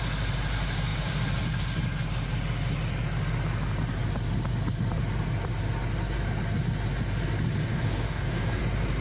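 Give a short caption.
The carbureted engine of a 1978 Pontiac Phoenix idling steadily with an even low pulse.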